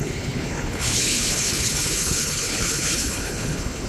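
Intercity coach's diesel engine idling, with a loud hiss of released compressed air that starts suddenly about a second in and fades out after a couple of seconds.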